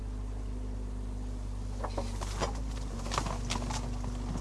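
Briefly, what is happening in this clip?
Excavator diesel engine running steadily.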